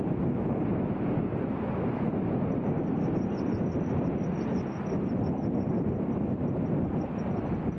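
Loud, steady low rumble of vehicle traffic and engines, with no distinct events.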